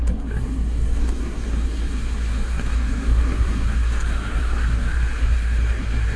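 Cola poured slowly from a glass bottle into a glass of ice, fizzing steadily as it fills, over a steady low hum.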